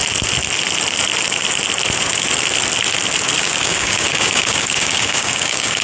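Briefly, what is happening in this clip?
Heavy rain pouring steadily onto muddy ground and puddles: a dense, even hiss of drops.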